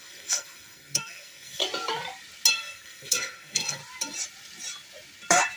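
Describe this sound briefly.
Long metal spatula stirring and scraping masala in an aluminium pot over a wood fire, with repeated clinks against the pot.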